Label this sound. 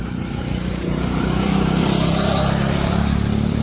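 motor vehicle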